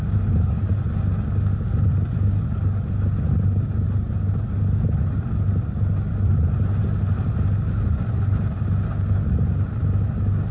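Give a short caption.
Steady low rumble heard inside a car's cabin: the car idling while wind from a tropical storm buffets it in heavy rain.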